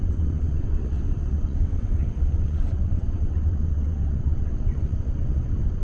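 Outdoor ambience: a steady low rumble with faint, steady high-pitched tones above it, and a light tap about two and a half seconds in.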